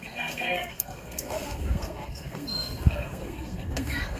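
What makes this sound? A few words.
baseball bat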